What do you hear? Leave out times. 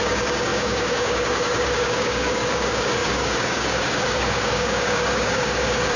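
Steady mechanical drone of recycled-plastic-lumber machinery running.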